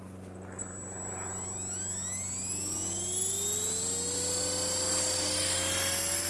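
Blade 300X RC helicopter's brushless motor and rotor spooling up in normal mode: a whine that climbs steeply in pitch from about half a second in, then levels off as the head reaches speed, growing steadily louder.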